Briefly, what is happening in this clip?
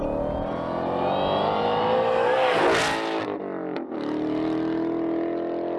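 Shelby Mustang Super Snake's supercharged V8 accelerating hard through the gears: its note climbs and drops back at each shift, several times over.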